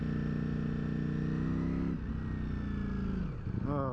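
Ducati Streetfighter V4S's V4 engine under way, its pitch climbing steadily as it pulls for about two seconds. The pitch then drops sharply, and it sinks further near the end as the bike slows for a bend.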